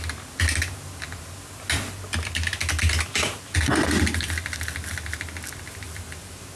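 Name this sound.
computer keyboard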